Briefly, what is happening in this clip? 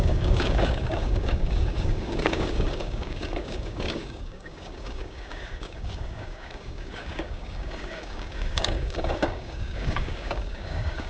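Gravel bike ridden over a rough, bumpy dirt trail: tyres rolling on the ground and the bike rattling and knocking over the bumps, with wind buffeting the action-camera microphone.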